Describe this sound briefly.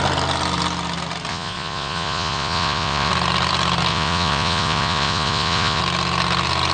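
Chevy square-body mud truck's V8 running through open headers, revved up and falling back several times, with a rapid, choppy exhaust beat between the revs.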